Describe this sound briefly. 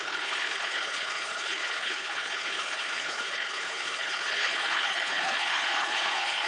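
Tractor driving on the road, heard from inside the cab: the engine runs under a steady transmission gear whine.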